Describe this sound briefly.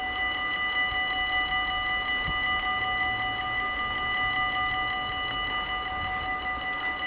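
Dutch level crossing warning bell ringing rapidly with a bright metallic tone.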